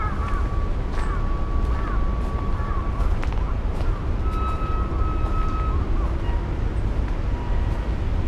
shinjuku gyoen gardens, tokyo - tinwhistler
Shinjuku, Tokyo, Japan